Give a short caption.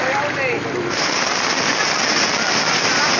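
Heavy rain falling steadily.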